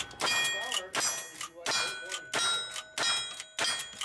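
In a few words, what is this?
rifle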